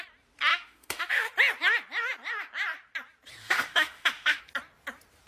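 A young woman laughing in a run of short, high, rising-and-falling bursts that die away near the end.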